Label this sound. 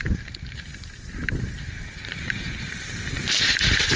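snowboard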